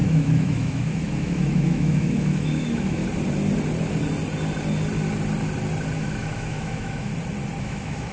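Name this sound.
bus engine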